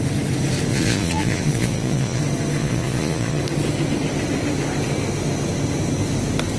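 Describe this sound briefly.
Steady low hum and rumble of refrigerated supermarket freezer cases and store ambience, with a few faint clicks.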